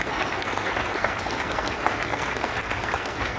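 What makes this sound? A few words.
applause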